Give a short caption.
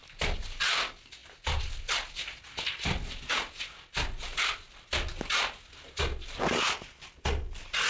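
Mason's trowel scooping cement mortar off the floor and throwing it against a brick wall.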